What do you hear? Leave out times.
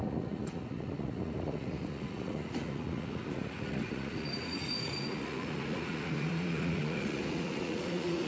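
Polregio electric multiple unit passing close on the adjacent track: a loud rumble of wheels on rails with a few steady tones.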